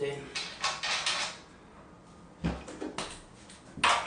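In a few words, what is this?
ratchet wrench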